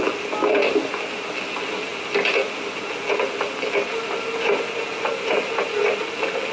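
Irregular clicks and knocks, the loudest about half a second in, of a wall telephone's handset being handled, over a faint steady hum.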